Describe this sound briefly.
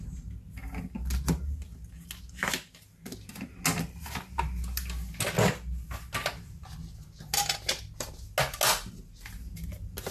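Irregular hard plastic clicks and taps from a hinged stamping platform and an ink pad being handled as a sentiment stamp is inked and stamped.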